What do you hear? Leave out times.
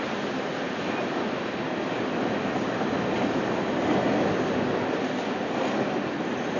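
Canadian Pacific grain train's covered hopper cars rolling steadily past: a loud, continuous noise of steel wheels on the rails, with clickety-clack as the wheels cross rail joints.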